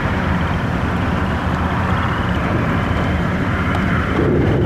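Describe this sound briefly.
Thunderstorm sounds at night.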